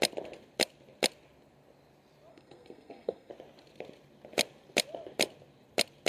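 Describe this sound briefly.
Paintball markers firing steadily.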